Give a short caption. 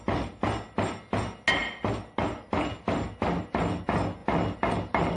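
A hand-held stone repeatedly pounding dried salted beef against a porous stone slab, crushing it into shredded machaca.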